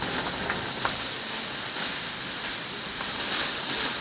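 Steady rushing road and wind noise inside a car driving along a wet road.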